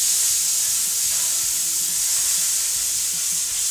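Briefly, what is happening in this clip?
Miller Spectrum 625 X-TREME plasma cutter arc cutting through quarter-inch steel plate: a loud, steady, high hiss.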